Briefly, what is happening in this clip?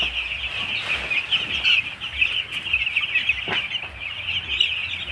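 A large flock of six-day-old broiler chicks peeping all together in a constant high-pitched chorus.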